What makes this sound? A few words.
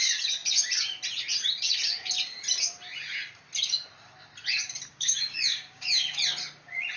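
birds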